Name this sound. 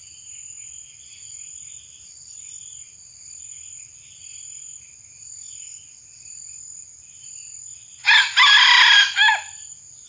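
rooster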